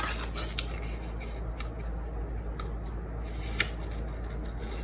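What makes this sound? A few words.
scissors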